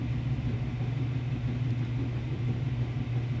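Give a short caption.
Steady low mechanical hum with a faint even hiss above it, unchanging throughout.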